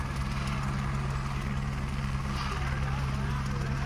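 A steady, low engine drone with a constant hum and a fast low pulsing beneath it, with crowd voices chattering over it.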